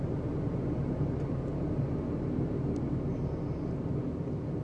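Steady low rumble of road and engine noise heard inside the cabin of a moving Toyota car.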